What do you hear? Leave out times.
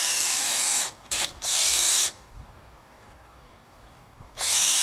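Cordless drill-driver running in short bursts into softwood timber, fastening a 2x2 piece to the platform frame.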